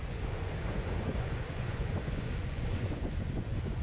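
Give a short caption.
Wind buffeting the microphone over the rumble of a moving passenger train, heard from an open coach doorway.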